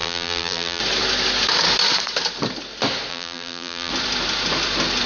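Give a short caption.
Mercedes-Benz CLS500's 5.0-litre V8 idling steadily.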